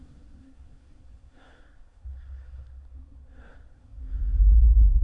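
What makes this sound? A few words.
breathing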